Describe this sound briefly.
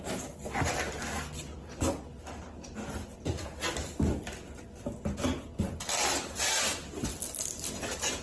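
A cardboard shipping box being cut open with a knife and its flaps pulled open: scraping and rustling of cardboard with scattered knocks.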